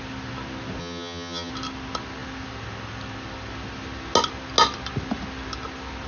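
Two sharp metal strikes about half a second apart, hammer blows on a punch set against the bearing race in a brake drum's hub to drive it out from the back side, with light clinks of the tool before and after.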